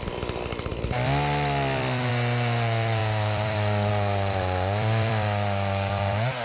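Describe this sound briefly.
Stihl MS170 two-stroke chainsaw cutting dry tamarack (larch). Its engine pitch sags as the chain bites and climbs again as it frees up, several times over.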